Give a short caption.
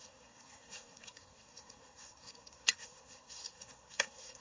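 Rolleiflex 2.8F twin-lens reflex camera handled in gloved hands.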